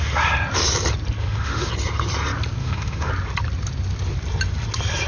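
A person slurping hot rice porridge with snakehead fish from a bowl in short sucking pulls. Sharp little clicks of chopsticks against the ceramic bowl come in the second half.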